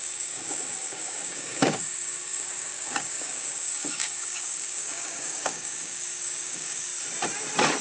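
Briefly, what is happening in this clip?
Axial SCX6 1/6-scale RC rock crawler creeping over boulders: a faint steady electric motor whine with sharp knocks as the tyres and chassis hit rock.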